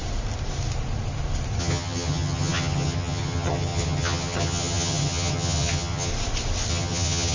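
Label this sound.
sock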